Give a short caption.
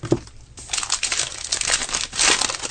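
Trading-card pack wrappers being torn open and crumpled by gloved hands, a continuous crinkling in irregular bursts with brief pauses.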